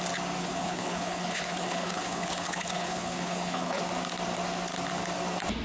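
Scattered light clicks and taps of a cable's ring terminal and nut being fitted by hand onto a golf-cart battery post, over a steady low hum that stops about five and a half seconds in.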